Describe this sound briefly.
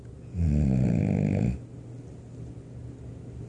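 A sleeping person snoring loudly.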